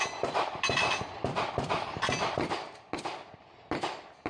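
Glock pistol fired in a rapid string at steel plate targets: about a dozen sharp shots, roughly three a second, with a short pause a little past three seconds in.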